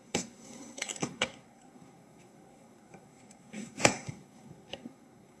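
Kitchen knife cutting through an apple and knocking against the plate beneath: several sharp clicks, the loudest about three and a half seconds in.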